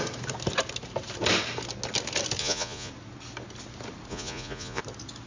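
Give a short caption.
Hard plastic clicks and knocks as a plastic insect case and its lid are handled on a wooden table.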